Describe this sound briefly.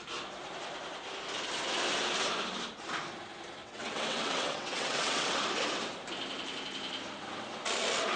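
Electromechanical relays and switches of a working Tesla P51 telephone exchange clattering continuously, a dense chatter of fine clicks that swells and thins as calls are switched.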